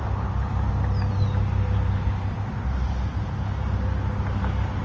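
Steady low outdoor rumble on a shoreline, with one short high falling call about a second in.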